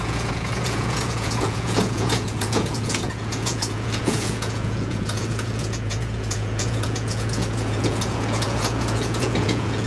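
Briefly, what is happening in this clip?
Tourist mini road train in motion, heard from aboard: a steady low engine drone with road noise and frequent small clicks and rattles from the open carriages.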